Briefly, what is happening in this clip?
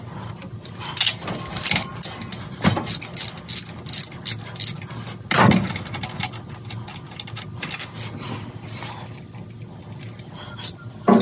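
Metal hand tools and engine parts being handled while spark plugs and plug wires are worked on: scattered clinks and clicks with a few sharper knocks.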